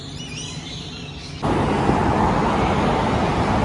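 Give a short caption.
Birds chirping over a low, steady hum of city traffic.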